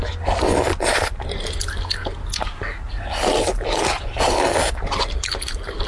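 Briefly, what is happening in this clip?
A person eating crunchy food from a paper cup.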